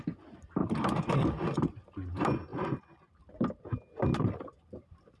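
Irregular knocks and scrapes against the wooden planking of a small fishing boat, in four short bunches.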